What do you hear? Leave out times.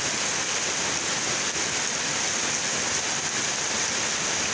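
Heavy rain pouring steadily through trees and foliage, a dense, even hiss with no breaks.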